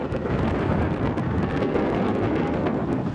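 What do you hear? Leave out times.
Eurocopter AS 332 Super Puma helicopter running on the ground, its twin turbines and turning main rotor making a steady loud rush, with heavy wind buffeting the microphone.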